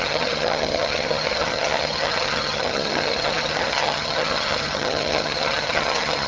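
Film projector running: a steady, faint mechanical whir with a thin steady tone and a light click about every two seconds.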